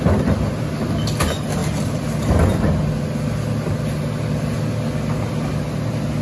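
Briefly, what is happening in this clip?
Mack LR rear-loader garbage truck with a Heil compactor body running steadily.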